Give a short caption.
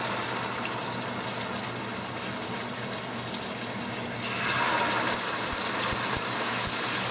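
Soy-sauce-coated chicken thighs sizzling in hot olive oil in a stainless steel sauté pan.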